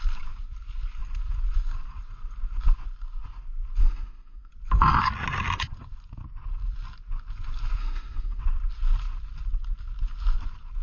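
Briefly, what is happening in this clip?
Footsteps crunching and shuffling through dry leaf litter with rustling of brush and clothing, an uneven crackle that goes on throughout.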